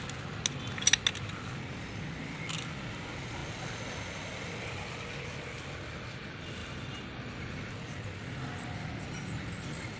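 A few light metallic clinks of hand tools on the engine, sharpest about a second in and again near the end, over a steady low background rumble.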